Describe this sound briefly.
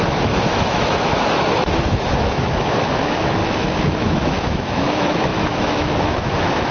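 Heavy sea surf breaking and churning around rocks: a steady, loud rush of white water with no break.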